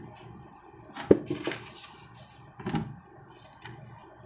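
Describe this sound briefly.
Cardboard shipping box handled by hand: flaps pulled open and folded back.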